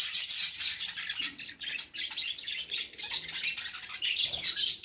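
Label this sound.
budgerigar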